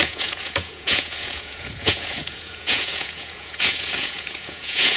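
Footsteps crunching through dry fallen leaves and twigs, about one step a second, six steps in all.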